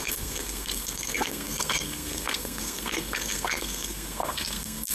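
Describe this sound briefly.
Close-miked chewing of a mouthful of sushi roll: irregular soft mouth clicks and smacks.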